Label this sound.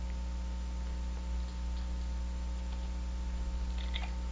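computer mouse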